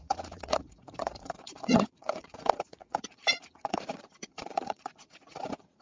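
Metal spoon beating thick pancake batter in a glass bowl, mixing in oil: irregular taps and clicks of the spoon against the glass with wet slaps of the batter.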